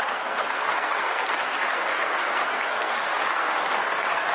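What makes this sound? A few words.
applause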